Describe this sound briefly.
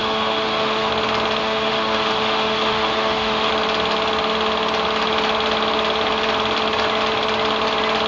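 Home-movie projector running: a steady motor hum with a fast, even mechanical clatter underneath.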